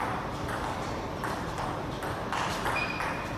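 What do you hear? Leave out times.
Table tennis ball being hit back and forth in a rally.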